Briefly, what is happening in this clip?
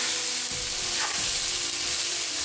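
Shredded white cabbage sizzling in hot oil in a pan while being stirred and tossed with a wooden spatula. The sizzle is steady, with a few sharper scrapes of the spatula against the pan.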